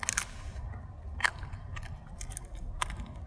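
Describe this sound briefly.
A dog chewing and crunching dried duck bones.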